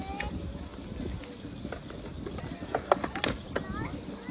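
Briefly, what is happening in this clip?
Small skateboard's wheels rolling over smooth concrete, a steady low rumble, with a few sharp clicks.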